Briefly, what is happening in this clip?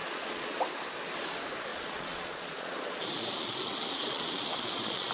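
Steady sound of creek water flowing, an even rushing with no rhythm.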